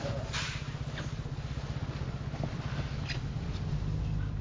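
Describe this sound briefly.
A motor running steadily with a low, even rumble, with a few short rustles and clatters over it.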